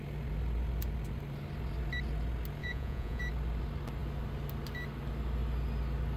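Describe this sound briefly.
Commercial refrigerator's compressor and condenser fan running with a steady low hum: the unit cooling normally under the control's call.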